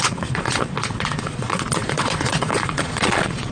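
Thin clear plastic crinkling as a clear plastic sheet and a hexagon chicken-wire stencil are handled. Quick, irregular crackles stop near the end.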